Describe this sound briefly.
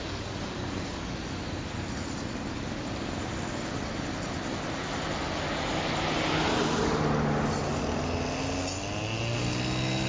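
Kobelco crawler excavator's diesel engine running steadily as the machine travels under its own power up a ship's loading ramp.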